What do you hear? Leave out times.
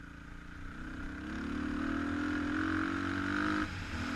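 Kawasaki KLX300 single-cylinder four-stroke dirt bike engine running under way.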